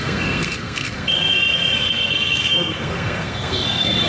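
Road traffic noise with a steady high-pitched tone, held for about two seconds from just over a second in.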